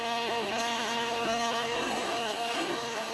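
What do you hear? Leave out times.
Electric motor of a woodworking machine spinning up.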